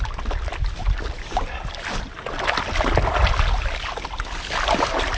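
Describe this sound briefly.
Water sloshing and trickling in a plastic tub as a dog soaks in it and is rubbed down by hand, with wet, soapy fur being scrubbed.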